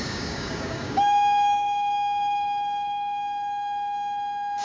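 A steady rush of locomotive and station noise, then, about a second in, a single long blast of a WAP-7 electric locomotive's horn, one steady note held for about four seconds before it cuts off.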